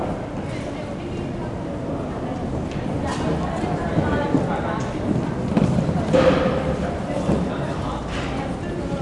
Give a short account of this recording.
idling at Tegel airport, main hall, while waiting for arrival